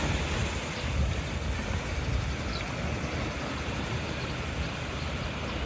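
Small waves washing steadily onto a sandy shore with scattered rocks.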